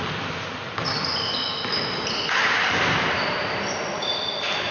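Basketball play on an indoor court: the ball bouncing and sneakers squeaking in short high-pitched chirps on the floor, over a steady hall hiss that swells about halfway through.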